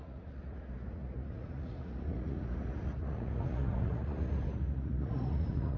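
Heavy city street traffic rumbling, growing louder through the second half as a heavy vehicle such as a city bus draws near, with a faint high whine drifting up and then down.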